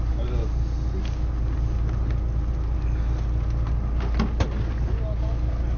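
Moored fishing boat's engine idling with a steady low rumble, with a single sharp knock about four seconds in.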